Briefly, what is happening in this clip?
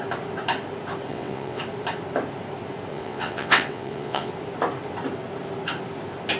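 Control panel of an LG WM14225FD front-loading washing machine knocking and clicking as it is pushed and pulled by hand to free it from its retaining clips. The sharp knocks come irregularly.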